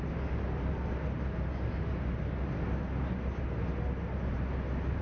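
Steady running noise inside a moving X10 electric multiple unit: a constant low rumble of wheels on rail, with a hiss over it, holding the same level throughout.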